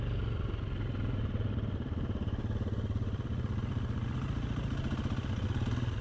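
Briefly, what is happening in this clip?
Dirt bike engine running at low revs, the revs rising and easing off in spells.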